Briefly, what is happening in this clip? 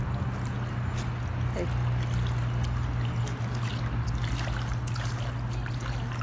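Hot tub jets churning the water, a steady rushing with a low hum from the pump. Small splashes scattered through it as a toddler stands in the water and reaches into it.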